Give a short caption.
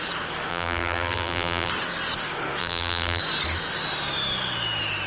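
Massey Ferguson 95X tractor's turbocharged diesel engine running.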